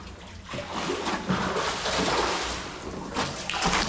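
A hooked snook thrashing at the surface beside a small boat as it is hauled in on a hand line, splashing water, with the sharpest splashes near the end.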